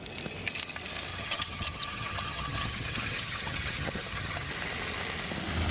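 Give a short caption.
Steak sizzling in a frying pan on a gas canister stove.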